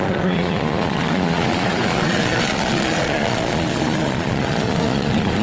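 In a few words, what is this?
race cars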